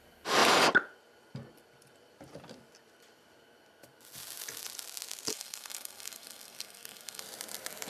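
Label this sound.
hot metal ball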